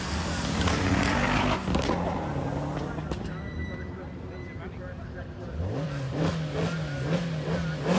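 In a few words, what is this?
car engine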